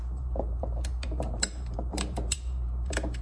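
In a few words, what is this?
pipe cutter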